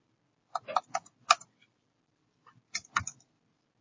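Computer keyboard typing, faint: a handful of keystrokes about a second in, a few more about three seconds in, and one more near the end.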